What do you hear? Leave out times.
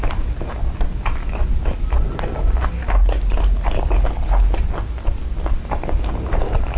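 A person biting and chewing a deep-fried chicken lollipop, a continuous run of small sharp mouth clicks and chewing noises.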